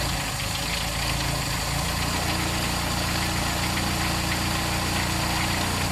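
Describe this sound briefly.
Toyota 2E four-cylinder engine idling just after a cold start, with the automatic choke on its Aisan carburetor working.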